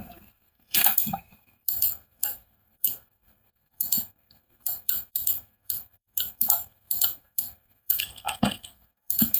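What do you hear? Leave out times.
Computer mouse and keyboard clicks, irregular and quick, often in little bunches, with short pauses between them.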